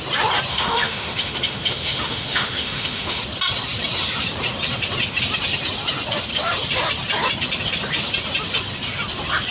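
Scattered short bird calls, quick chirps and rising squeaks, over a steady high hiss of outdoor background noise, with one sharper, louder call about three and a half seconds in.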